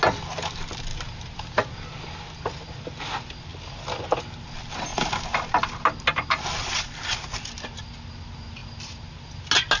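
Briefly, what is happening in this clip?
Metal tools and bolts clinking and rattling as they are handled, in scattered clusters of sharp clicks and knocks.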